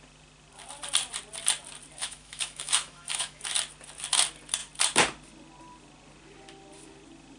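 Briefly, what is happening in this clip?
3x3 plastic speed cube being turned by hand.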